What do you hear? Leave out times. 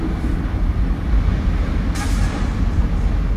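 A loud, deep, continuous rumble.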